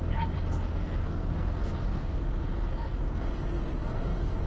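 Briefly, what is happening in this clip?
A car cruising steadily on a smooth asphalt highway: a constant low drone of engine and tyre noise, heard from inside the car. Brief snatches of voices come and go over it.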